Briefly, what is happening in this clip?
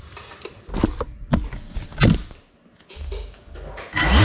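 Handling knocks and clatter as a small FPV drone is picked up and set down on a tile floor.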